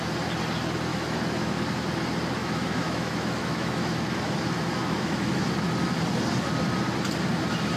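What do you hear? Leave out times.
Steady low drone of idling engines and ground equipment on an airport ramp, even throughout.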